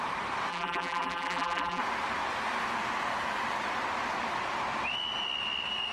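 Steady rush of road traffic from a busy intersection. About two-thirds of the way in, a traffic director's whistle gives one long, steady, high-pitched blast, followed near the end by a fainter one.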